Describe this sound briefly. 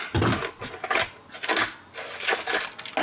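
Football trading cards and their pack wrappers being handled.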